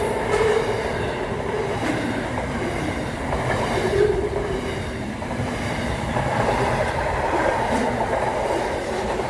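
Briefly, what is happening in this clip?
Double-stacked container freight train rolling past: a steady rumble and rattle of wagon wheels on the rails, with clicking as the wheels cross rail joints.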